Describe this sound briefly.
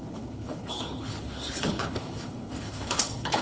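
Scattered light clicks and knocks from handling and movement, clustered in the first two-thirds, over a steady low hum.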